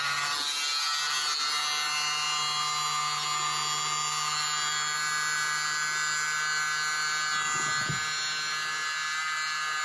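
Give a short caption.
A tiny handheld electric blower runs steadily with a high motor whine, blowing wet acrylic paint outward into a bloom.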